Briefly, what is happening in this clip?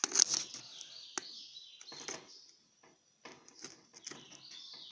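A handheld phone being moved about: rustling and several sharp knocks.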